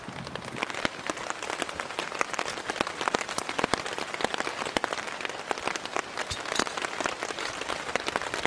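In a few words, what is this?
rain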